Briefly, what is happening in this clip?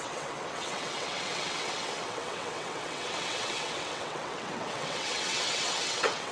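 BR Standard Class 2MT 2-6-0 steam locomotive working slowly with a tanker freight, its cylinder drain cocks open.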